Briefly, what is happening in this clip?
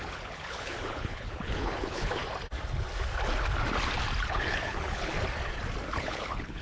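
Shallow water washing and lapping over stones and sand at the shoreline.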